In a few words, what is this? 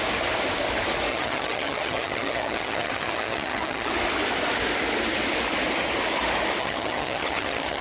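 waterfall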